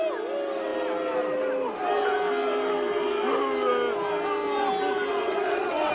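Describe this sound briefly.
A stadium crowd of cricket fans shouting and chanting.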